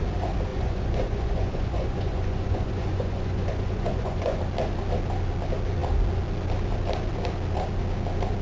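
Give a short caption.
Boxer dog chewing a whole raw fish.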